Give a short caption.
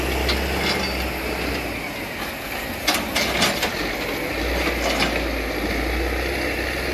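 Heavy diesel machinery running at a log yard: a steady low engine rumble.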